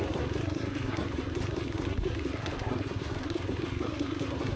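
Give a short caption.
Beta Xtrainer 300 two-stroke single-cylinder dirt bike engine running at low, fairly steady revs.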